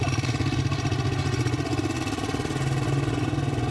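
Motorcycle engine running steadily at a constant speed.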